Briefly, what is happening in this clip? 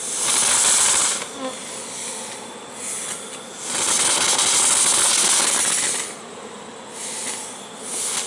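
Burgess propane insect fogger being pumped, each stroke sending a loud hissing burst of oxalic acid fog into the beehive entrance.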